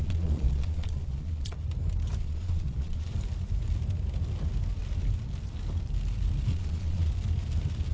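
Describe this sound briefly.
Steady low rumble of a car driving along a wet, puddled road, heard from inside the cabin, with a few scattered sharp ticks.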